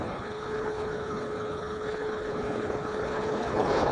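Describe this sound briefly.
Electric ducted-fan flying wing in flight, heard from an onboard camera: loud rushing airflow over the microphone.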